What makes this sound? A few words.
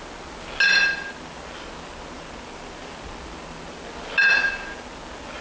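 kettlebells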